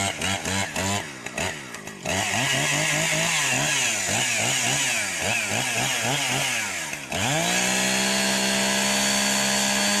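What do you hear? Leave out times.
Two-stroke chainsaw running hard while ripping lengthwise through a large oak log. The engine note drops and climbs back several times as it comes off and back onto throttle, with a few abrupt breaks in the sound.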